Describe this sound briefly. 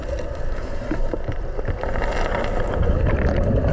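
Turbulent waterfall water churning a river plunge pool, heard underwater as a steady low rush.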